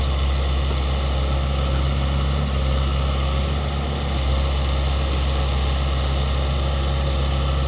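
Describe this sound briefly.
SANY SY75C excavator's diesel engine running steadily while the machine works.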